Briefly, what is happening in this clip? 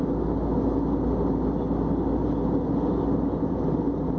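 Airbus A320 cabin noise in flight, heard from a window seat: the steady drone of the jet engines and rushing airflow, with a constant hum underneath.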